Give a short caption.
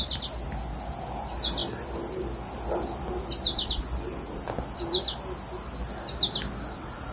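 Steady high-pitched drone of insects.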